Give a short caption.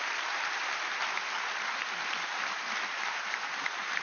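A large audience applauding, a sustained, steady round of clapping.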